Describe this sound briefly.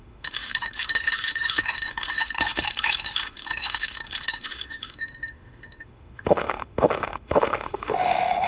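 Coffee ice cubes clinking one after another into a drinking glass.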